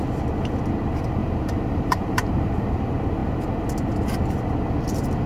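Steady low hum inside a parked car's cabin. Two sharp clicks come about two seconds in as a new cologne bottle's spray pump is worked, and short faint hisses follow near the end: the sprayer is stiff because it has never been used.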